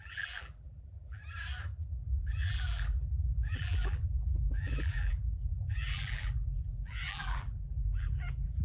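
A junglefowl (wild chicken) giving a run of about ten short harsh calls, roughly one a second, over a steady low rumble.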